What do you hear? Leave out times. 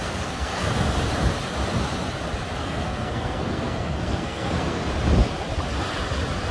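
Ocean surf washing against the shore.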